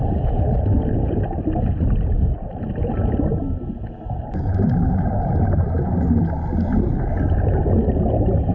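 Underwater sound recorded by a camera submerged with scuba divers: a steady, muffled rush and rumble of water, with the gurgle of divers' exhaled regulator bubbles.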